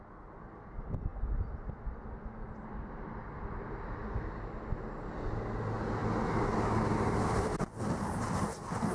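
A passenger train passing non-stop through a station at speed. Its rush of noise builds as it approaches and is loudest over the last few seconds, with a few brief dips as it goes by.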